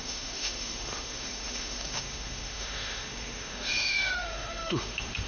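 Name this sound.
cat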